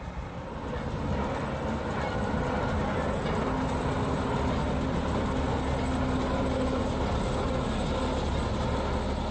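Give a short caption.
Ruston 48 diesel locomotive's engine running.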